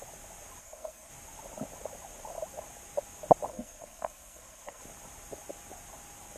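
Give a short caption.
Underwater sound picked up by a camera in a waterproof housing: scattered faint clicks and pops over a steady hum.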